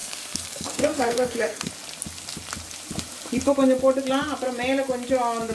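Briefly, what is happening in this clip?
Chopped garlic and curry leaves frying in hot oil in an earthenware pot: a steady sizzle with many small crackling spatters.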